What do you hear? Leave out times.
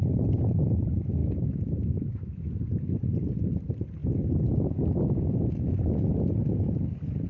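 Wind buffeting a handheld phone's microphone: a loud, low, fluctuating rush.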